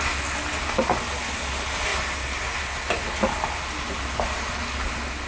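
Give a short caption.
Diced chicken and onions sizzling steadily as they fry in oil in a wok, with a few sharp taps scattered through.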